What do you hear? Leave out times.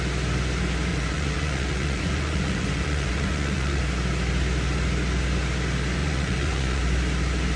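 Steady low hum with an even hiss over it, unchanging throughout, with no distinct clicks or scrapes.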